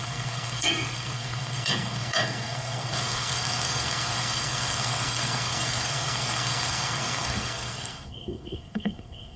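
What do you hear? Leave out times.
Ground meat sizzling in a cast-iron skillet over a propane burner.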